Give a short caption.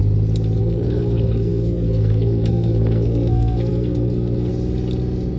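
An off-road SUV's engine running at low speed, heard from inside the cab, its note wavering up and down as it crawls along the trail. Light rattles and clinks come from loose items in the cab over the bumps.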